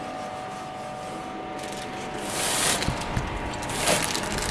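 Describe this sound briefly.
A cloth rubbing over a steel brake drum from a Lancaster main wheel.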